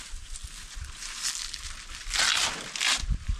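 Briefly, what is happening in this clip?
Banana leaves being torn off a banana plant and handled: repeated tearing and rustling in short irregular bursts.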